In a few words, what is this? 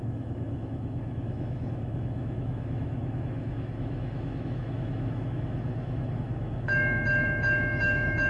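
train horn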